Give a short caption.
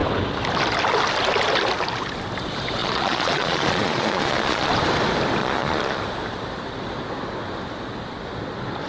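Small waves washing onto a sandy shore.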